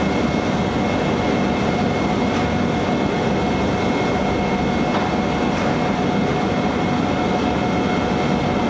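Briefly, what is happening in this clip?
Steady industrial machinery noise of a powder coating line: a constant rumble with a few steady whining tones.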